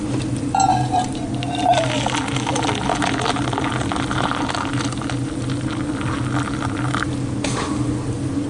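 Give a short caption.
Metal kettle clinking as it is handled over a campfire, and liquid poured from it into a stainless steel camp cup, with sharp crackles and clinks.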